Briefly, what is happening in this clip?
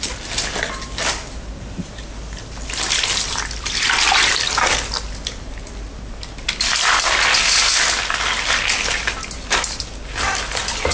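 Napa cabbage leaves being pulled apart and handled in a stainless steel bowl, crisp crackling rustles coming in uneven bursts.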